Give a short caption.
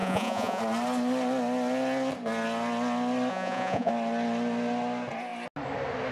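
Peugeot 307 F2000 rally car's engine.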